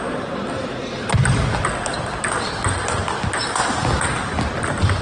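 Table tennis rally: a loud thump about a second in, then the ball clicking off the rackets and the table roughly twice a second.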